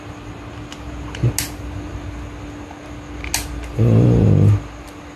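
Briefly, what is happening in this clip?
Four sharp clicks from the action of a Makarov MP-654K CO2 airsoft pistol as its hammer and trigger are worked in single and double action.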